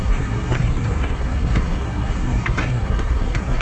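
Plastic parts of a Black & Decker storage cabinet knocking and snapping as panels and shelf rails are pushed together by hand: about ten irregular sharp clicks and taps over a low steady rumble.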